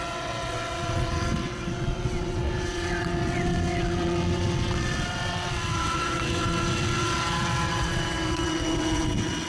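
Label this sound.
model airplane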